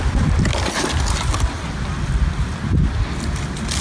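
Low-level rustling and handling noise as a hand reaches into strawberry plants to pick berries, with a few soft clicks about a second in and near three seconds.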